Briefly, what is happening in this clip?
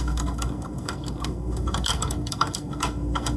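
A hand screwdriver unscrewing a small screw from a circuit board, making irregular light clicks as the handle is twisted and regripped.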